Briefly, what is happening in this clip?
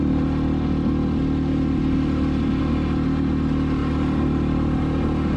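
Outboard motor of a small inflatable boat running steadily under way, its engine note holding an even pitch.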